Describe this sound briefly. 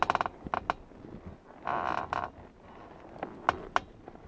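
Metal bed squeaking in irregular, pitched squeaks.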